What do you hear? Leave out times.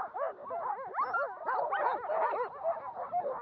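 A team of harnessed sled dogs barking and yelping, many at once, in a dense clamour of short high overlapping yelps.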